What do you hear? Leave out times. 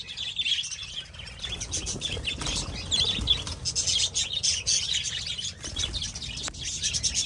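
Budgerigars chirping and chattering without a break.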